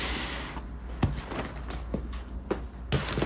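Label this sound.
cardboard box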